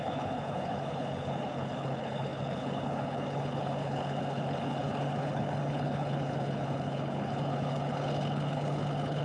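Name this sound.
bulldozer engine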